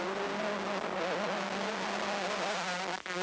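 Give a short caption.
Several two-stroke motocross bike engines revving hard, their pitch wavering up and down with the throttle as the bikes race past.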